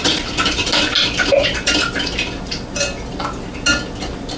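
Wire whisk beating eggs in a glass measuring pitcher, the wires clicking against the glass in quick, irregular strokes that thin out after about two seconds.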